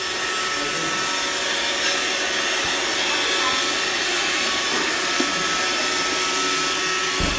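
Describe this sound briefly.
Roomba robot vacuum running steadily.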